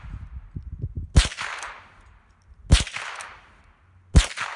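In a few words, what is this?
rifle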